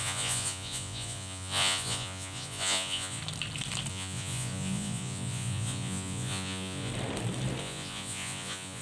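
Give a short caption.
Chicken rolls wrapped in betel leaves frying in shallow oil in a nonstick pan, giving a continuous sizzle.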